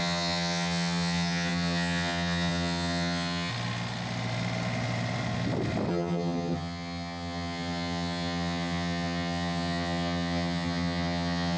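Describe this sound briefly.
John Deere 4310 compact tractor's three-cylinder diesel engine running steadily as the tractor is driven.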